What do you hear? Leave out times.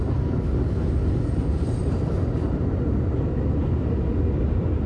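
New York City subway train running on elevated track.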